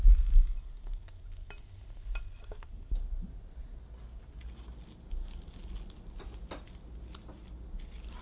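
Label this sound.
scallion pancake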